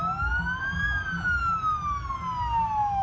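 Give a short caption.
Emergency-vehicle sirens on a passing convoy of fire engines.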